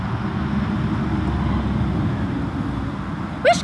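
Steady outdoor background rumble and hiss. Near the end come two short, high-pitched calls that rise and fall in pitch.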